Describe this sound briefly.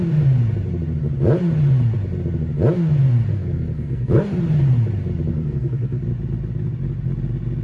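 Kawasaki Ninja ZX-9R inline-four engine running through a WR'S slip-on exhaust silencer, blipped by hand at the throttle.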